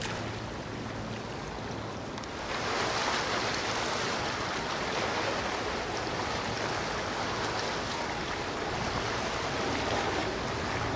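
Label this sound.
boat wake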